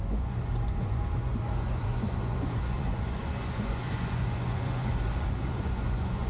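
Truck engine running steadily at low speed, a constant low hum heard from inside the cab.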